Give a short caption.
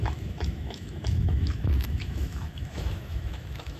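A dog eating rice and cooked food from a stainless steel bowl, heard close up.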